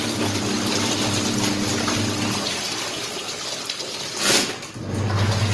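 Water running steadily with a low electric hum underneath, during laundry; a brief louder rush about four seconds in, after which the hum comes back stronger.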